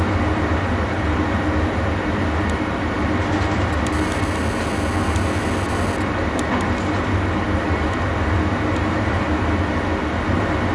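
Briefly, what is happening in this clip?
Passenger train running steadily, heard from inside the driver's cab: a constant low rumble of wheels on the track and running gear.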